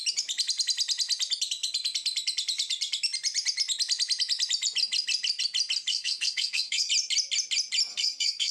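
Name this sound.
lovebird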